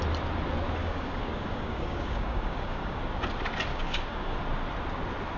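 City street ambience: a steady hum of road traffic, with a few short clicks about three and a half seconds in.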